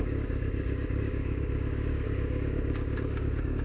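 Suzuki GSX-R600 inline-four engine running steadily at low revs as the motorcycle rolls slowly through a turn, with a few light ticks about three seconds in.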